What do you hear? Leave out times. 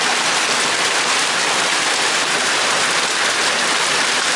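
Hail and heavy rain pelting pavement and lawns: a steady, dense hiss flecked with the fine ticks of hailstones striking.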